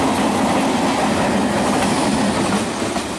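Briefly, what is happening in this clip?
Electric multiple unit (EMU) suburban train passing close by, a loud steady noise of wheels and carriages on the rails.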